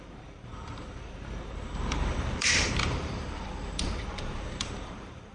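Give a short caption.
Plastic spacebar keycap being snapped off and on its key switch and stabilizer wire.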